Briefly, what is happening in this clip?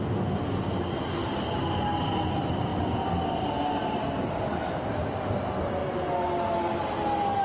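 JR West 225 series electric train running into a station and braking.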